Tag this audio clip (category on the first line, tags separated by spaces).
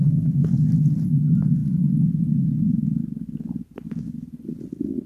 Sound effects > Human sounds and actions
hungry upset growl Phone-recording stomach